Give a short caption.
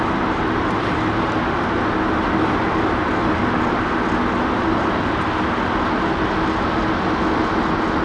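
Steady road noise of a car driving in highway traffic: a constant rush of tyres and engine with a low steady hum.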